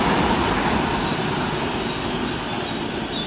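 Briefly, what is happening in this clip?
Electric commuter train pulling into the platform.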